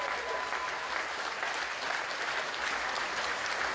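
A crowd clapping: a dense, even patter of many hands with scattered sharper claps.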